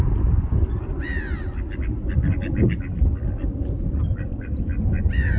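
Ducks calling on the water: two drawn-out calls, about a second in and near the end, with many quick short calls in between, over a steady low rumble.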